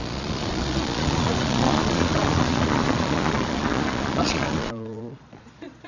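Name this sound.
street traffic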